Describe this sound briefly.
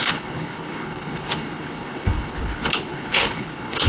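Aluminium foil crinkling and light clicks as a foil-lined baking pan is handled, with a few soft bumps, at an irregular pace.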